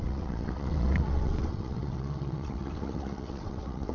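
A small fishing boat's engine running steadily. It starts abruptly and is loudest for its first second or so.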